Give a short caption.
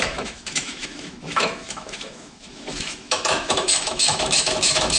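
Hand socket ratchet clicking rapidly in runs of quick, even clicks as the brake-hose bracket bolt and caliper bolts are loosened.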